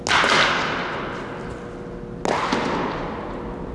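Two sharp smacks of baseballs into leather gloves, about two seconds apart, each ringing on in a long echo through the large indoor practice hall.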